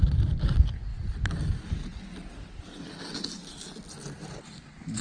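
Filleting knife cutting along the side of a Spanish mackerel: faint slicing and scraping of the blade through the flesh, over a low rumble in the first couple of seconds, with a single click about one and a half seconds in. Quick sharp knife strokes begin just at the end.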